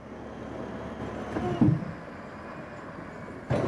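Wheel loader with a log grapple running while it carries logs. A short creak and clunk come about two seconds in, and a brief knock near the end, as the logs and grapple shift.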